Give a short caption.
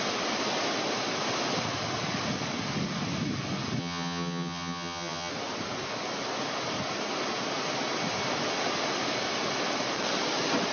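Waterfall pouring into a plunge pool: a steady, even rushing of falling water.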